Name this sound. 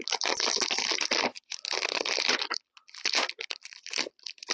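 plastic wrapping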